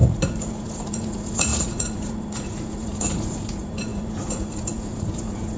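Spatula stirring chocolate chips into thick cookie dough in a glass mixing bowl: irregular soft clicks and scrapes against the glass, loudest about one and a half seconds in.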